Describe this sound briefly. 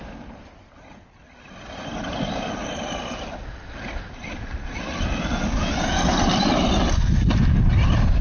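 FTX Carnage RC truck's electric motor whining, its pitch rising and falling with the throttle as it drives over dirt.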